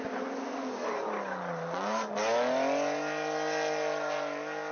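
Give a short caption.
BMW E36 3 Series rally car engine revving hard as the car drifts with its rear tyres spinning and smoking.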